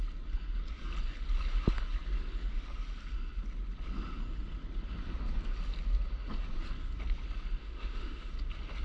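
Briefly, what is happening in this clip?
Steady low rumble of wind buffeting the microphone, over water lapping and splashing around a stand-up paddleboard on open sea.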